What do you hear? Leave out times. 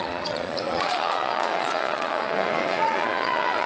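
Basketball game in a gymnasium: a ball dribbling on the hardwood court amid steady crowd chatter and shouts.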